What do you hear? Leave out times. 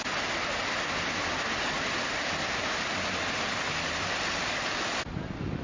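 Jet fountains sending water up and splashing it back into a shallow pool: a loud, steady hiss of falling spray.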